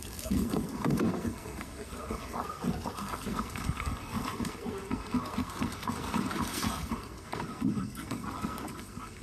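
A German Shepherd moving about and lying down in a plastic paddling pool, the water sloshing and splashing irregularly, with a sharp knock about half a second in.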